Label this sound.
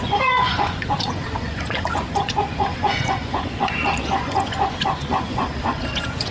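chicken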